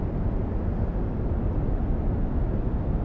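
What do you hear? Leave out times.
Steady rushing of fast-flowing river water, an even low noise with no breaks.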